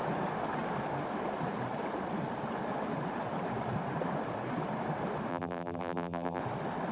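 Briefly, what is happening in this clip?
Shallow river rapids rushing steadily over stones, an even wash of water noise.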